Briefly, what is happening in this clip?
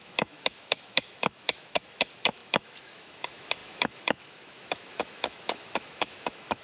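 A carved wooden handle being knocked down into a green-wood mallet head.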